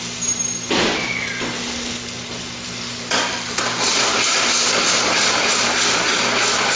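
Tomato and mushroom sauce in a stainless sauté pan sizzling and bubbling on a gas burner as lemon juice is squeezed in; the sizzling grows louder about two and a half seconds in.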